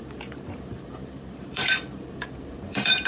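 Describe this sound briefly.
Deliberate, close-up wet lip-smacking and chewing of soft frozen ripe persimmon (hongsi): a string of sharp, irregular smacks over a faint steady hum.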